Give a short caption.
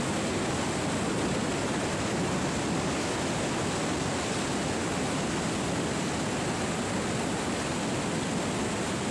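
High floodwater rushing through a dam, a loud, steady, unbroken rush of water.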